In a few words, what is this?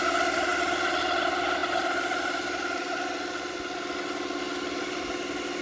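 RC truck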